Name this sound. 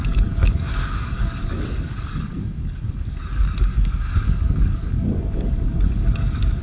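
wind noise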